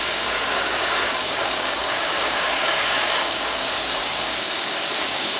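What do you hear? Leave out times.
Dry ice blasting gun spraying 1 mm dry ice pellets at 60 psi onto a car's underside: a steady, loud hiss.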